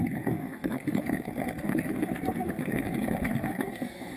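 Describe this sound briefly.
Scuba diver's breathing heard underwater through a camera housing.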